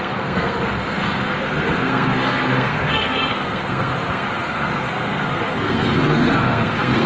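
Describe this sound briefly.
Steady background noise.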